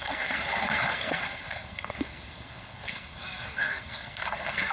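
Water splashing and sloshing as a person wades and paddles through a river, in short irregular splashes that are heaviest in the first couple of seconds and pick up again near the end.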